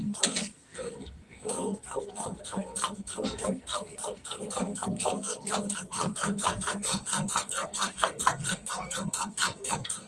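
Cow being milked by hand: jets of milk squirting into a steel pail in a quick, steady rhythm of several squirts a second.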